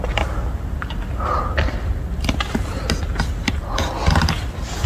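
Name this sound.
footsteps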